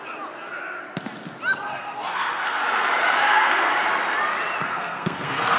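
Indoor volleyball rally: a few sharp hits of the ball, then the gym crowd's shouting and cheering swells from about two seconds in and grows louder near the end.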